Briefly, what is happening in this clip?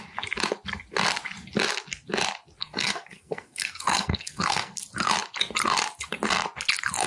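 Raw warty sea squirt (Styela plicata) being chewed close to the microphone.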